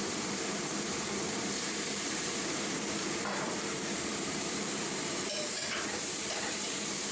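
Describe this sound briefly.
Potatoes and dark soy sauce sizzling in a hot clay pot while being stirred with a wooden spoon, a steady hiss with a few soft knocks of the spoon against the pot. The soy sauce is browning the potatoes over high heat.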